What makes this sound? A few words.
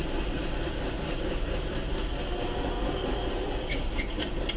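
train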